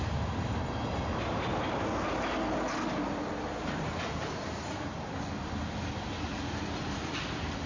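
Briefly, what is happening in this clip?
A freight train's green high-side gondola cars rolling steadily past at trackside, steel wheels rumbling on the rails.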